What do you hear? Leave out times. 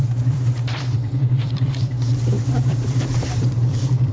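A car engine runs at a steady, unchanging low drone while driving through deep snow.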